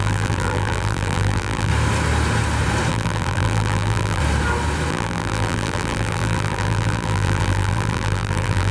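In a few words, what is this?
snowblower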